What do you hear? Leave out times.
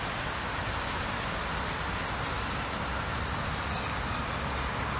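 Steady running noise of an electric locomotive moving slowly along yard tracks.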